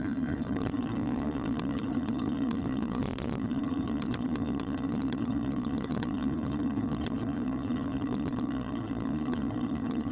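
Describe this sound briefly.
Steady road and wind noise from riding a road bicycle: a constant low drone with scattered small knocks and rattles.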